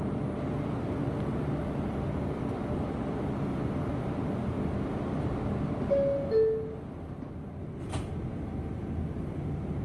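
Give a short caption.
Inside a Bombardier R142 subway car: a steady hum from the train's equipment.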